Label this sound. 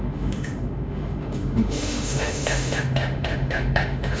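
eating noodles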